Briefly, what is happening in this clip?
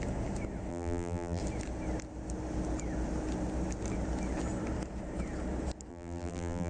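Car engine idling while stopped in traffic, a steady low rumble with a faint hum, as passing road traffic goes by.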